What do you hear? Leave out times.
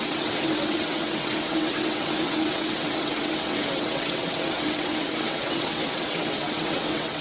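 Gear shaping machine cutting an internal helical gear under a flood of cutting oil: a steady splashing hiss of coolant with a steady low hum underneath.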